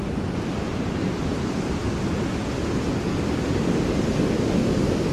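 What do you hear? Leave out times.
Ocean surf.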